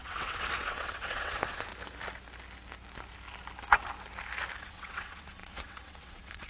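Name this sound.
rustling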